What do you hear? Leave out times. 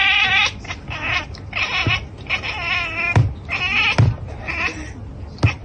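Domestic cats chattering, the 'ekekek' prey call: a run of short, quivering chirps with clicks between them, typical of a cat that sees a bird or insect it cannot reach.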